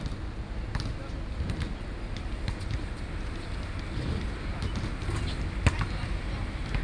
Denglin Rd., Wugu Dist., New Taipei City - Basketball court
Basketball court, Traffic Sound
Sony PCM D50+ Soundman OKM II
3 July 2012, 18:00